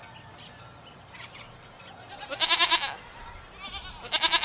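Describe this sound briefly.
Goats bleating.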